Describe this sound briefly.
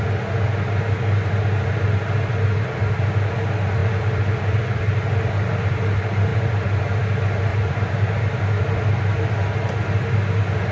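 Steady low mechanical hum over a light hiss, unchanged throughout.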